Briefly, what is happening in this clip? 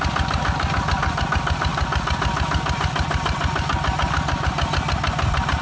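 Kubota ZT 155 DI single-cylinder diesel on a two-wheel walking tractor, chugging steadily under load as it pulls a disc plough through the soil.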